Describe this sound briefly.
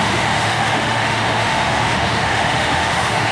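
An off-road trial vehicle's engine revving, its pitch rising and falling as it works through mud.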